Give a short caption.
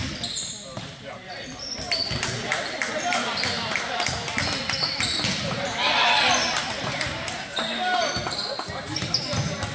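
A basketball being dribbled on a hardwood gym floor in repeated sharp bounces during live play, mixed with players and spectators talking and calling out in a large gym hall.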